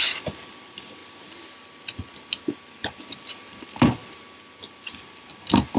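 Hands working macramé cords on a fabric-covered work pillow: a brief rustle at the start, then scattered light taps and clicks, the loudest about four seconds in and two more near the end.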